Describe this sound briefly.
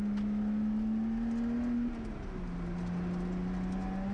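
The supercharged 3.5-litre V6 of a Lotus Exige S Club Racer heard from inside the cabin at track speed. The engine pulls hard through the gears.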